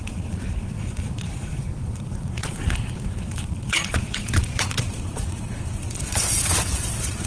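BMX bike rolling backwards on asphalt through a fakie wall-tap, with a few sharp taps and knocks as the rider's hand slaps the cinder-block wall, the loudest about four seconds in.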